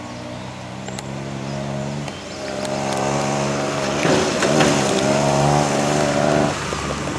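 Chevy Sprint's small three-cylinder engine running at steady revs under throttle, growing louder as the car approaches. Its note fades out about a second before the end.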